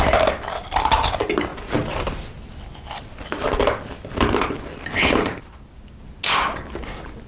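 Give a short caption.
Close-miked mukbang eating sounds: crunching and chewing of hard blue snacks.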